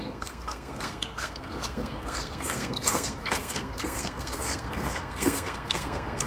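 Close-up eating sounds: chewing and slurping of food, with irregular crisp crunches and wet mouth clicks, heard over a steady low hum.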